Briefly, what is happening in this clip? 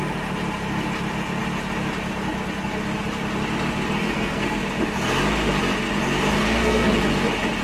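1970 Bedford CA Debonair camper van's petrol engine idling, heard from inside the cab.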